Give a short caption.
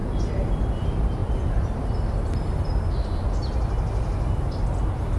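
Outdoor garden ambience: a steady low rumble with several faint, short bird chirps scattered through it.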